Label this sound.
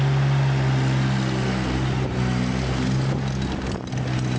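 skid steer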